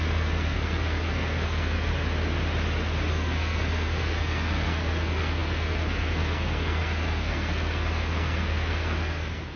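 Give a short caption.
A harbour ferry under way: a steady low engine drone under a constant rush of wind and churning wake water.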